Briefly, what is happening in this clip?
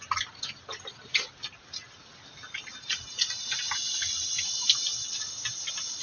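Piglets crunching pellet feed off a concrete floor: an irregular run of small clicks.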